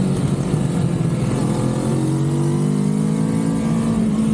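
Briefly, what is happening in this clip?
CFMoto 650NK motorcycle's parallel-twin engine under way, its pitch repeatedly climbing under acceleration and dropping sharply at gear changes, several times.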